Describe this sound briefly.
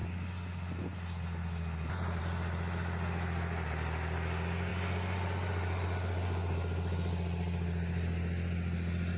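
John Deere 8200 tractor's six-cylinder diesel engine running steadily under load while pulling a Horsch disc cultivator through the soil, with a dense rushing noise from the discs working the ground.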